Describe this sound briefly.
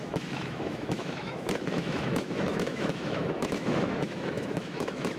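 Aerial fireworks going off in the night sky.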